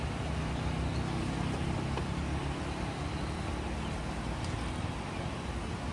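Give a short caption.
Battered potato wedges deep-frying in large woks of oil, sizzling steadily, over a continuous low rumble.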